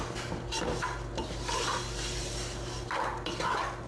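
A spoon scraping and knocking irregularly against a stainless steel stockpot while flour-coated beef cubes are stirred, with a light sizzle from the meat starting to brown in hot oil.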